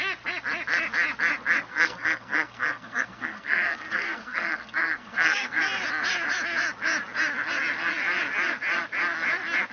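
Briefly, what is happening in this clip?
A flock of waterfowl calling rapidly and without a break, many calls overlapping, louder in spells.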